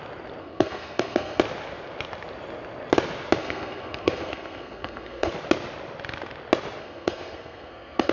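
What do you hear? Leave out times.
Fireworks display: aerial shells bursting with sharp bangs at irregular intervals, several coming in quick runs of two or three, each trailing off in a short echo.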